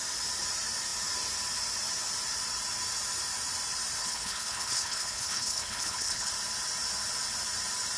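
A steady high hiss with a faint whine under it, which cuts off suddenly near the end.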